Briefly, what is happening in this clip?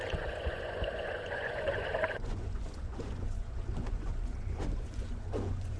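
Outboard motor trolling at low speed, heard underwater near the propeller as a steady whine.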